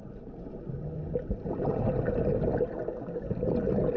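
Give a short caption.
Scuba diver breathing through a regulator underwater, in slow cycles.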